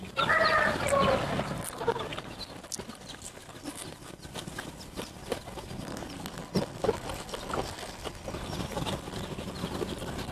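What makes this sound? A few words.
chicken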